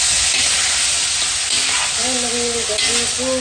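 Chicken pieces sizzling in a metal wok over a wood fire while a metal spatula stirs them, being sautéed until their liquid cooks off. The spatula clanks sharply against the wok four times.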